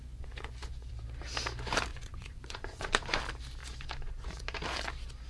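Plastic photocard sleeves and binder pocket pages crinkling and rustling as cards are handled and slid into place, in short irregular crackles.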